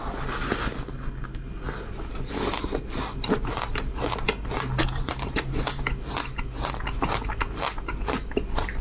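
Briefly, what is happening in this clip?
Close-miked biting and crunching of a block of ice topped with frozen passion fruit pulp, chewed with a dense run of sharp cracks and crackles.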